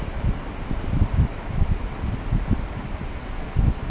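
Wind buffeting the microphone: irregular low rumbling gusts that come and go, with a strong one near the end.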